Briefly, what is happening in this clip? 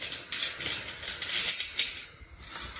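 Metal chain clinking and rattling against a galvanized tube farm gate as it is worked by hand, in irregular clusters of sharp clinks.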